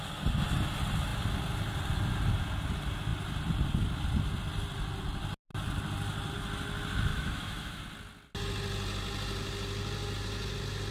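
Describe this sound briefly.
1988 Fiat 640 tractor's four-cylinder diesel engine running steadily under load while it tows a laser land-leveling scraper.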